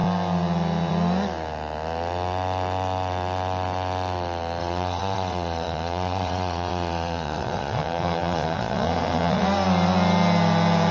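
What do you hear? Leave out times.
Two gas chainsaws cutting through a log at once.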